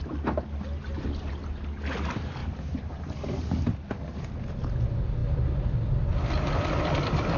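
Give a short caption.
A sailboat's engine running steadily with a low hum.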